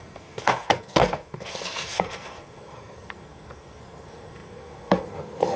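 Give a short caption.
A plastic DVD case and its printed sleeve being handled: several sharp knocks and clicks as they are set down and picked up, with a brief sliding rub between them.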